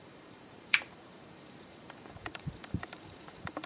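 A single sharp click about half a second in, followed by a scatter of faint clicks and two soft low knocks, against quiet room tone.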